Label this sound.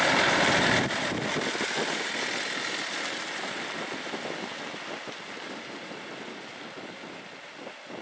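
tractor engine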